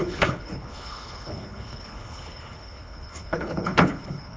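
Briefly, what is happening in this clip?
Several bouts of metal clanking and knocking at a charcoal barrel grill as the coals are dumped and the grill is worked. Behind them runs the steady high chirring of crickets.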